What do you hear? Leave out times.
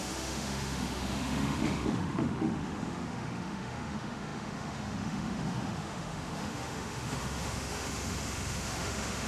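Road traffic on a narrow street: cars going by one after another.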